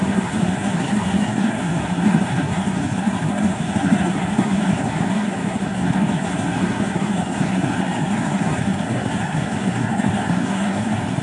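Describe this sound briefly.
Combine harvester running steadily while cutting paddy: a continuous low engine drone that does not change.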